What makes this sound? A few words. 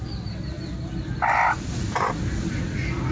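chicken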